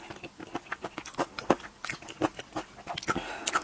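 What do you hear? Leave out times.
Close-miked eating of noodle soup.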